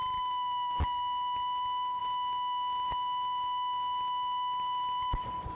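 A loud, steady, high-pitched tone, buzzy with overtones, from a live experimental sound-and-film performance. It starts abruptly, holds one pitch with a couple of faint clicks, and cuts off about five seconds in.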